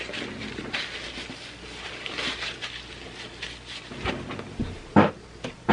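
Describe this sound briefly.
Close-miked eating sounds: a person chewing pizza with soft wet mouth noises.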